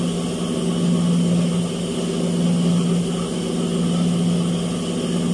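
A steady low electric hum that does not change, with no distinct handling sounds above it.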